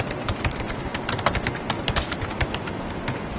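Fingers typing on a computer keyboard: irregular, quick key clicks, several a second.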